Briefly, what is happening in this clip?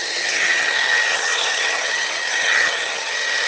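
Electric dog grooming clippers running steadily through a standard poodle's coat during a shavedown: a steady buzz with a high whine.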